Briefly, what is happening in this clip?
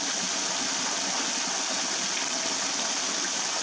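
A thin waterfall falling from a rock overhang and splashing steadily into a shallow pool and onto wet ground, heard from just behind the falling water: an even, unbroken hiss of splashing.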